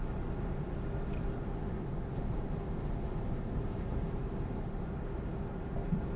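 Cab noise of a lorry cruising on a motorway: steady engine drone and rolling road noise, with a faint steady hum.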